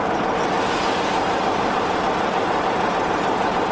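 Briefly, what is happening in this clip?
BR Class 45 'Peak' diesel locomotive 45132, its Sulzer 12LDA28-B twin-bank engine running as it draws slowly alongside.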